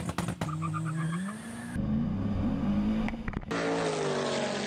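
Car engines accelerating hard in short drag-race clips, the pitch climbing as they launch, cut off abruptly about two seconds in and again near four seconds. The first clip opens with a few sharp cracks, and in the last the engine note falls away as the cars pull off.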